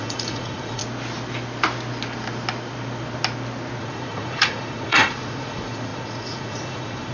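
Scattered light clicks and taps from hands working with a hot glue gun and lace-wrapped wire on a tabletop, with one louder, sharper knock a little before five seconds in.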